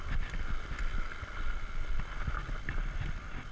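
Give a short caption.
Framed Alaskan fat-tire mountain bike rolling over a dirt singletrack trail: a steady rumble from the tyres, with irregular rattles and knocks as it hits bumps, and wind on the microphone.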